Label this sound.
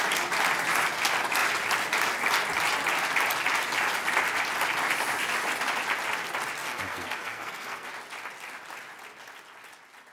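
applause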